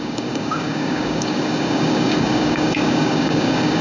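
A low, steady room hum with a few faint, short clicks from fingers working two iPhone 4 handsets, the clearest about three seconds in.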